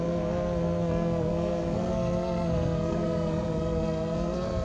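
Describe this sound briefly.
Brushless motors and propellers of a 5-inch FPV race drone buzzing steadily, heard from the drone's onboard camera, the pitch wavering slightly with throttle.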